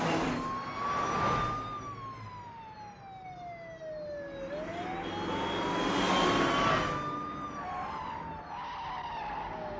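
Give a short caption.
Police car siren wailing.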